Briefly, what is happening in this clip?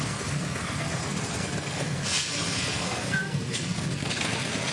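A column of motorcycles riding past one after another, engines running and revving.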